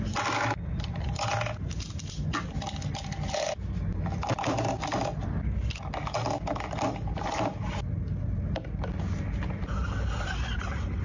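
Makeup brushes clattering and scraping against each other and a hard plastic brush holder as they are put in and the clear acrylic dome lid is handled: many irregular clicks and knocks over a steady low rumble.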